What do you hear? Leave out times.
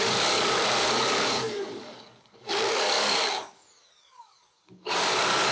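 Corded electric drill boring a shallow 18 mm recess into plywood with an 18 mm wood bit. It runs in three bursts.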